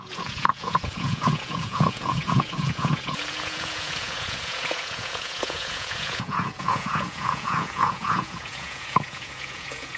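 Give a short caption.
Chillies ground on a stone slab with a stone roller, in runs of rhythmic scraping strokes.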